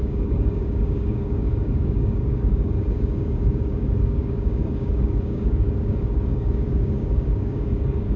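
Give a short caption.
DB Class 628 diesel multiple unit under way, heard inside the passenger saloon: a steady rumble of wheels on rail and the underfloor diesel engine.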